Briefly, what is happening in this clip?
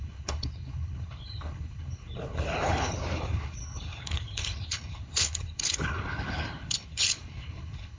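Small metal clicks and taps of a drain bolt being threaded back into a scooter's gear case and snugged with a 10 mm socket.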